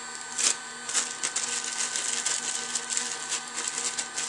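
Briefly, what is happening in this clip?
Handheld hot air gun's fan motor running steadily with a humming whine, heating at full power.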